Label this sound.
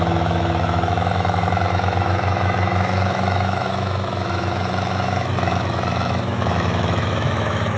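tractor engine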